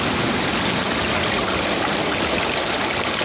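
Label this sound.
water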